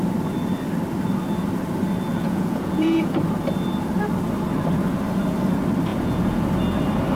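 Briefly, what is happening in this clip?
Car engine and cabin noise heard from inside the car: a steady low hum while stopped in traffic.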